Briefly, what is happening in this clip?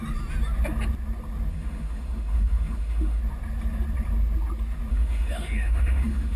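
Wind buffeting the camera microphone on an open fishing boat, a steady, uneven low rumble.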